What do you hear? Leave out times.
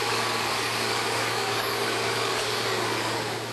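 Borewell drilling rig running loud and steady while air blows water and cuttings up out of the bore.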